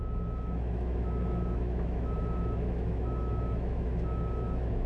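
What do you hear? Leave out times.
New Holland 328 loader's diesel engine running steadily under work, heard from inside the cab.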